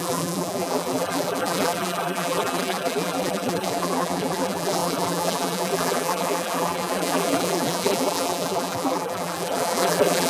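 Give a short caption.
Surf breaking close in and washing up a sandy beach.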